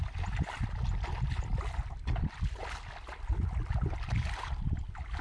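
Bare feet treading slowly through shallow wet mud, squelching and sloshing with each uneven step.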